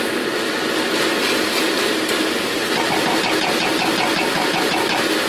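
Silicone spatula stirring and scraping a thick tomato-onion masala in a stainless steel saucepan, over a steady background noise. From about three seconds in come quick, even scrapes and taps, about five a second, and a sharper knock near the end. The masala is cooking down as its last moisture comes out.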